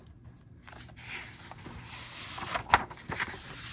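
A book page being turned by hand: paper rustling starting about a second in, with two sharp crackles about three seconds in as the page is pressed over.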